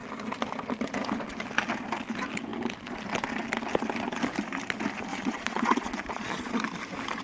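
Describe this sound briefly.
Walk-behind lawnmower being pushed over a gravel road, its wheels rolling and crunching on the stones in a continuous irregular crackle, with footsteps on gravel.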